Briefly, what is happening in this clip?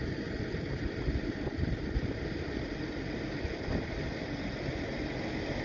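Fendt tractor's diesel engine running, growing louder as the tractor comes up to the round bale.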